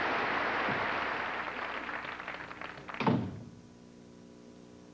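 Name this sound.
door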